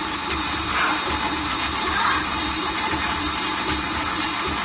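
Electric stand mixer running steadily, its wire whisk creaming butter and sugar in a glass bowl.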